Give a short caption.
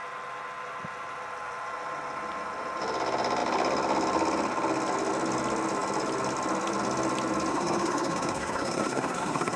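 Sieg SX2P mini mill running.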